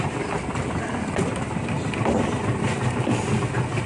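Several sharp knocks and bumps of people and gear moving about in a small boat, over a low steady hum.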